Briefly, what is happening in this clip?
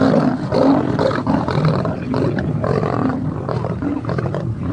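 Lionesses growling and snarling at one another as they feed crowded together on a kill, each holding its place at the carcass against the others.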